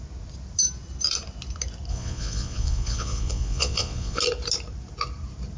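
Small metal clicks and clinks from a bent bicycle-spoke wire and a screwdriver being handled against a sewing machine's metal parts while the wire stand is fitted. A sharp click about half a second in is the loudest, followed by scattered lighter ticks.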